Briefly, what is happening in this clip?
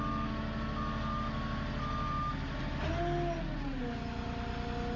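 Moffett truck-mounted forklift's diesel engine running, its revs rising and falling several times as it manoeuvres. Its reverse alarm beeps in long stretches over the engine.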